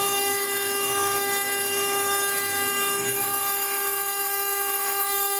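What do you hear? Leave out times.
A CNC router spindle runs at a steady high-pitched whine with several overtones while a conical engraving bit cuts into a water-cooled stone slab.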